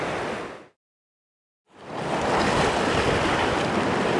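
Sea surf and wind on the microphone, a steady rushing noise that fades out to complete silence for about a second, then fades back in.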